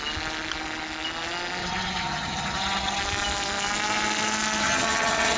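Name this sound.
model airplane motor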